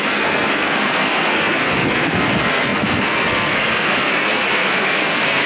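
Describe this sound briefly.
Strong gusting storm wind rushing through trees: a steady loud hiss that slowly grows louder.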